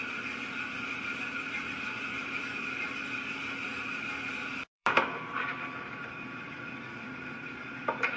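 Small batch drum coffee roaster running with a steady mechanical hum. After a brief dropout just over halfway, the hum carries on a little quieter, with a few sharp metal clacks near the end as the sample trier is worked in and out of the drum.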